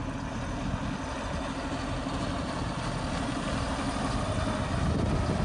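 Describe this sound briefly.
JCB Fastrac 8310 tractor's 8.4-litre diesel engine running as the tractor drives past.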